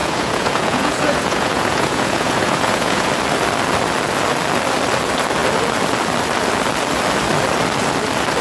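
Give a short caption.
Steady rushing noise of muddy floodwater running down a road in a flash flood after heavy rain.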